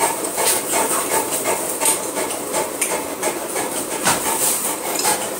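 Saint Bernard panting faintly, with soft irregular clicks.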